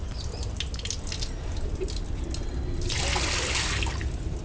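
Water dripping and splashing around opened sediment filter housings, with a brief rush of water about three seconds in.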